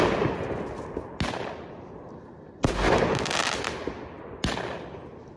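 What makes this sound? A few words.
firework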